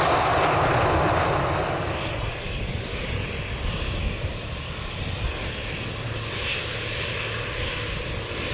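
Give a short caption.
Jet airliner engines running loud and steady.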